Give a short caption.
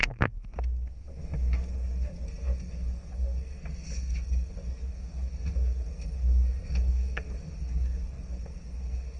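Sportfishing boat's engine running steadily, a low rumble with a faint steady hum above it and scattered light knocks.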